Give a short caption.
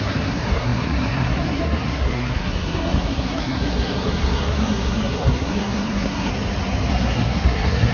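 Street traffic.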